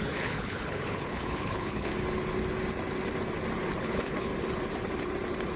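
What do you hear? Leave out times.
Motorbike engine running steadily while riding at about 35 km/h on a wet road, with a constant hiss of tyres and wind.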